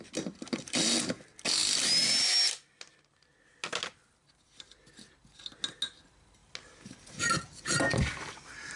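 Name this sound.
impact wrench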